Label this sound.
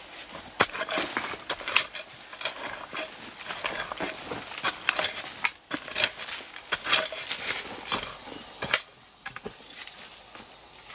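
hoe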